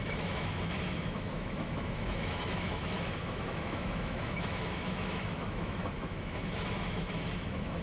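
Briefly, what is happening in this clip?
Covered grain hopper cars of a freight train rolling past at steady speed: a loud, steady rumble of steel wheels on rail with a regular clickety-clack of wheel sets crossing rail joints.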